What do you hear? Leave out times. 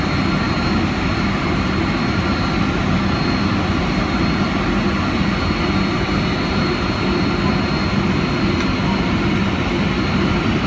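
Boeing 757-300's Rolls-Royce RB211 turbofan engines heard from inside the cabin, running steadily at taxi power with a rumble and a high whine.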